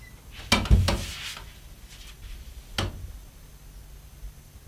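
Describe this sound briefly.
A few sharp knocks or clicks.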